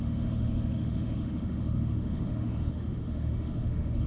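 Small two-bladed helicopter running on the ground with its main and tail rotors turning: a steady, loud engine and rotor drone.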